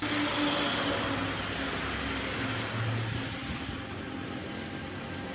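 Bread pakodas sizzling in shallow oil on a large flat griddle. The hiss starts suddenly just after the start, with a steady low motorcycle engine hum under it.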